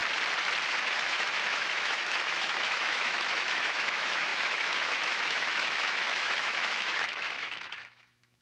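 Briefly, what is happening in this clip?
A door shutting.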